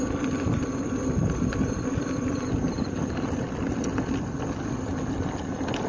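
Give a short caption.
InMotion V10F electric unicycle rolling along: a steady hum of motor and tyre with a faint high-pitched whine and a few light clicks.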